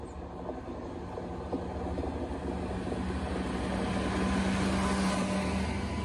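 Diesel freight locomotive approaching, its engine a steady low drone that grows louder, loudest about four and a half seconds in.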